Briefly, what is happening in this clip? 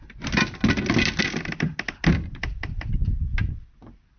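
Knocks, clicks and rattles from handling a wooden seat bench and a small rope-and-pulley tackle inside a folding boat's hull.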